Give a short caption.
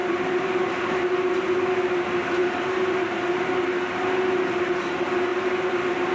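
Spinning mill machinery running: a loud, steady drone with a constant hum held under it.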